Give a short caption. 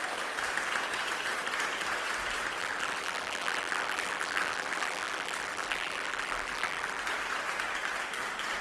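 Audience applauding.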